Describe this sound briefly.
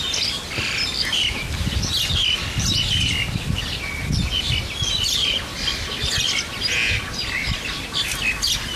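Birds chirping and twittering in quick, short calls that go on the whole time.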